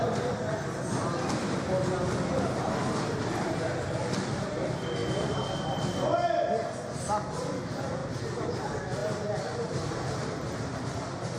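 Indistinct chatter of several people in a gym: a steady hubbub of voices with no clear words.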